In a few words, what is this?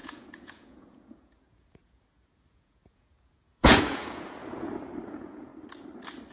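rifle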